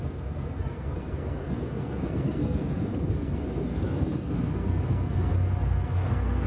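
Stainless-steel commuter train coaches rolling past close by, a steady rumble of wheels on the rails that grows louder about halfway through. Near the end the low engine note of the trailing diesel locomotive builds as it approaches.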